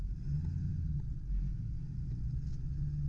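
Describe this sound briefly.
1999 Ford F-250 Super Duty's 7.3L turbo diesel V8 running as the truck is driven, a steady low drone whose pitch shifts up and down several times with throttle and speed.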